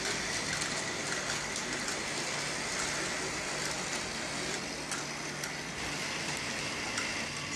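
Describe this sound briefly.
Model streetcars running on a DCC-controlled tram layout: the steady whine and rattle of small electric motors and wheels on track, with a few sharp clicks.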